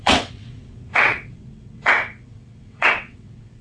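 A slow handclap: five single claps about a second apart, given as mock applause.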